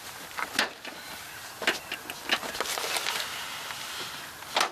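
Chevrolet Cruze rear seat cushion being pulled straight up off its retaining clips: two sharp snaps, about a second in and again near the end, with lighter clicks and knocks between.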